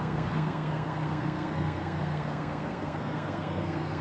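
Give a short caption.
Steady low engine hum that slowly fades, over an even outdoor hiss, with a few faint bird chirps.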